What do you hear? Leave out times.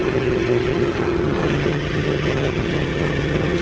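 BMW S1000RR superbike's inline-four engine running at highway speed over steady wind rush, its note rising and falling slowly with the throttle and dropping suddenly in pitch a few times.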